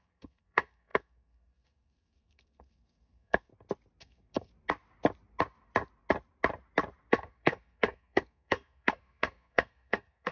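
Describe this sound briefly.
Meat cleaver chopping raw chicken on a wooden cutting board.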